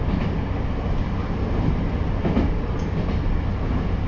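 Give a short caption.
Kyoto Tango Railway diesel railcar running along the line, a continuous rumble with a few sharp clicks of the wheels over the track.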